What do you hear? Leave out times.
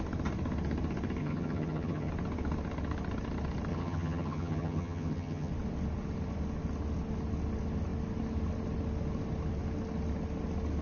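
Ship's diesel engine running with a steady low rumble and a faint steady hum above it.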